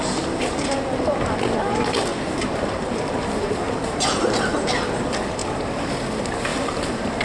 birds, kids, Viru street, Tallinn
birds, kids, street, Tallinn